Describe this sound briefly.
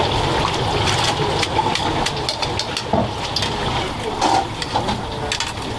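Busy soba-shop kitchen.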